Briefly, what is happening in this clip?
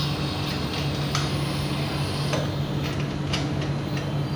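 Steady low hum of a running split air conditioner outdoor unit. Over it come short hisses of refrigerant gas at the service valve and several sharp metallic clicks as the brass fitting is handled.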